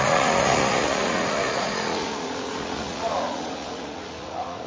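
Two stock muscle-car engines running hard down a drag strip, fading steadily as the cars pull away.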